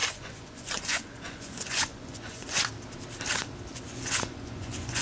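Magic: The Gathering cards from a booster pack being flipped through by hand, each card slid from the front to the back of the stack with a faint papery swish or snap, roughly once a second.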